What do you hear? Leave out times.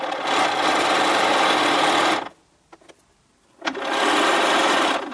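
Sewing machine stitching fabric strips together in three steady runs.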